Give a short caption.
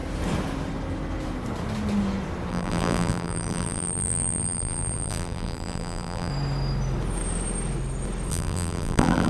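Alexander Dennis Enviro200 single-decker bus heard from inside the saloon: its diesel engine idles at a stop.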